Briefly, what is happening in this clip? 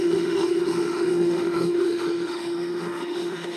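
Electric blender running steadily, its motor whining at one even pitch as it purées a wet mash of boiled fish, carrot and potato.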